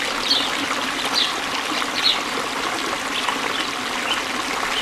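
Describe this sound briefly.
Steady running water, like a trickling stream.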